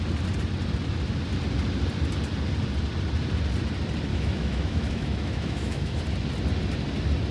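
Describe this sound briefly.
Detroit Diesel 8V92TA two-stroke V8 diesel, freshly fitted with four new pistons and liners, running steadily under way at road speed in a Wanderlodge motorhome, heard from inside the cab as a steady low rumble mixed with road and wind noise.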